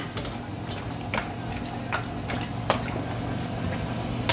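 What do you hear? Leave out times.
Cooking oil poured from a plastic bottle into a nonstick frying pan, with scattered soft glugs, clicks and knocks of the bottle and pan, over a steady low hum.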